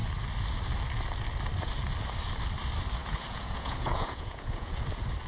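Wind buffeting a GoPro's microphone during a fast downhill mountain-bike run, with the bike's tyres rolling over dry fallen leaves, a steady rushing rumble.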